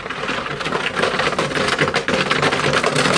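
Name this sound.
sled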